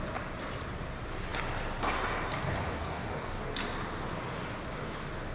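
Ice hockey play on a rink: skates scraping the ice and several sharp clacks of sticks and puck, about four in all, over a steady rushing noise.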